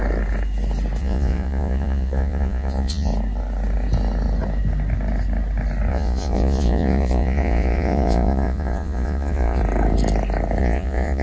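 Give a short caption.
Kitten purring steadily and continuously while being stroked, close up, with a few brief rustles of handling.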